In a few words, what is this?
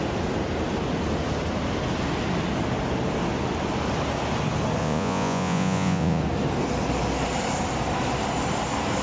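harbour ambience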